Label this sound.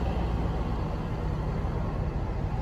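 bus engine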